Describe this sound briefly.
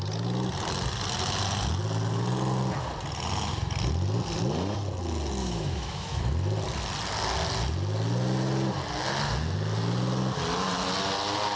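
Demolition derby car engine revving hard over and over.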